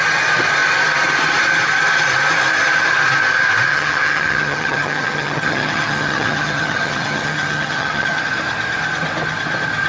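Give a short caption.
Woodworking machinery running with a steady high whine that swells louder several times, with a few sharp knocks.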